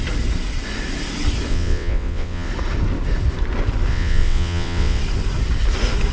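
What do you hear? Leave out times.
Wind rushing over the camera microphone with a steady low rumble, together with mountain-bike tyres rolling over a damp dirt trail at speed.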